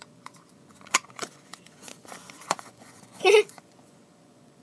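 Light tabletop handling of small objects: a few scattered sharp clicks and taps, and one brief louder rustle about three and a half seconds in.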